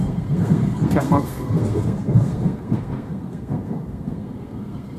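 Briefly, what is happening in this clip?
Inside a moving Thameslink Class 700 electric train: steady low rumble of the wheels on the track.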